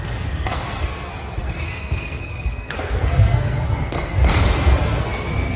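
Badminton rally in a large hall: rackets sharply striking the shuttlecock about three times, with rubber-soled shoes squeaking on the court mat and thuds of footwork.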